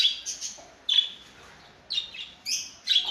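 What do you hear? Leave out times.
Lovebirds calling.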